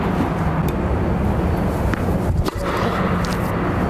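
Steady low hum and rushing noise of the ventilation and inflation blower in an air-supported indoor tennis dome, with a few light knocks, the clearest a little past halfway.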